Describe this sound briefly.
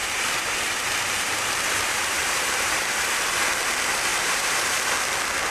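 A 3-inch cone fountain firework burning.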